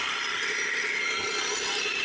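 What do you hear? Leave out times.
Small 12-volt portable air compressor running steadily, pressurising a jerry can to push fuel through a hose into a truck's tank.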